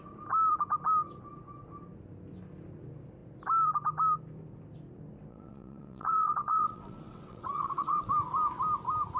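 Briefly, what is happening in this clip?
Zebra dove (perkutut) cooing.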